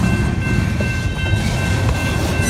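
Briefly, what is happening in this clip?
Double-stack intermodal freight train's well cars rolling past: a steady rumble of wheels on rail, with the clatter of wheels crossing rail joints.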